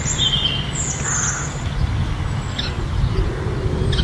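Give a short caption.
Low rumble of an SUV towing a caravan across a grass field, with birds chirping several times over it.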